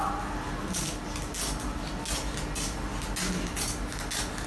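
Scissors cutting a coconut palm leaf: a string of short snips, roughly one or two a second.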